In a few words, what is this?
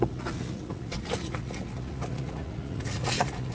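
cigarette pack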